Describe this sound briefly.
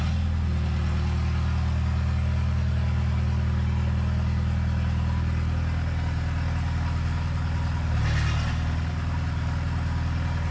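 Rebuilt diesel engine of a Komatsu PC60-5 mini excavator running steadily at idle, with a few short knocks and clatters over it.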